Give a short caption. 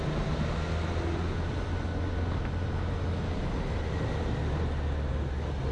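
Motorcycle engine running at road speed on a mountain climb, with a heavy low rumble and a pitch that rises and falls with the throttle.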